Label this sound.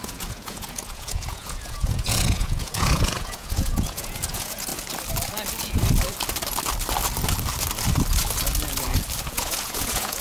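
horse hooves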